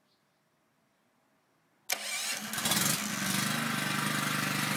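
Electric-start petrol generator starting on its own when the auto-start controller senses the battery bank has dropped to about 12.3 V. About two seconds in, the starter cranks briefly and loudly, then the engine catches and settles into a steady run.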